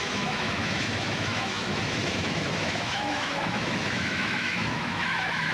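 Onboard audio from a NASCAR stock car sliding sideways in a crash at speed: a loud rush of noise with the tires skidding, and a steady squealing tone coming in about four and a half seconds in.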